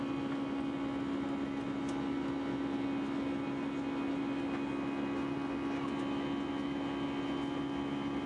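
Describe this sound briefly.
Steady drone of an airliner's jet engines heard from inside the cabin during the climb after takeoff: a strong low hum with several steady higher tones above it, unchanging throughout.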